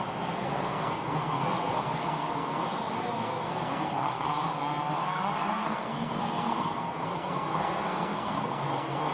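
Several 1/5-scale HPI Baja RC cars racing on small two-stroke petrol engines, their overlapping pitches rising and falling as they rev on and off the throttle.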